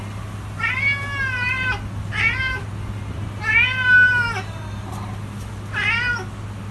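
Domestic cat meowing insistently for food: four clear meows, two long drawn-out ones alternating with two shorter ones, over a steady low hum.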